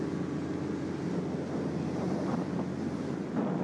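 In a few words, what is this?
motorboat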